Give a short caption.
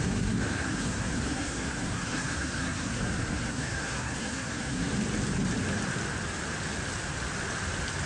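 Steady downpour of rain.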